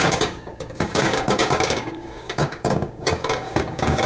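Wire oven rack scraping and rattling against the metal rack supports of an electric oven as it is pulled out and slid back in at a lower level, in several bouts of metallic clatter with sharp clicks.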